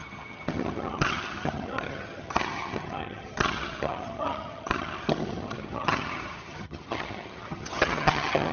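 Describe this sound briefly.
Ice hockey goalie's skate blades scraping across the ice in repeated pushes and slides, with several sharp knocks scattered through.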